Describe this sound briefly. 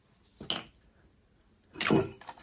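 Scattered knocks, taps and rubbing from hands and a paintbrush working on paper at a table.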